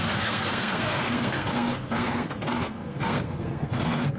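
Electric arc welding on a steel-tube sidecar frame: a steady crackling hiss that breaks off and restarts several times in the second half.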